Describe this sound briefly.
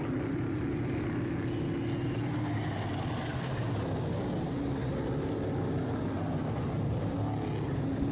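Engines of a pack of Sportsman-class dirt modified race cars running laps, a steady drone whose pitch rises and falls gently as the cars go around the oval.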